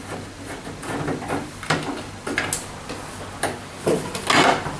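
Scattered light clicks and ticks of a screwdriver working the screws behind the kick-strip flap of an LG front-loading washing machine. About four and a half seconds in comes a louder plastic clatter as the plastic kick strip is taken hold of and pulled at its latches.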